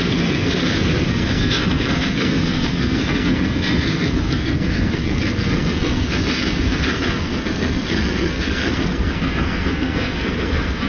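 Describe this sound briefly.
Steam-hauled passenger train behind a Pt47 locomotive rolling away, its carriage wheels clacking over the rail joints. The rumble slowly fades as the train draws off.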